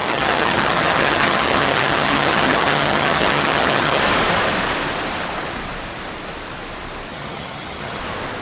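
Steady rush of river water running over rocks into a rock pool, dropping to a quieter background about four and a half seconds in, where faint high chirps repeat.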